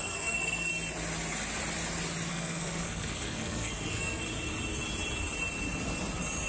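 Diesel tractor engines running close by in a jammed line of traffic: a steady engine drone over general road noise.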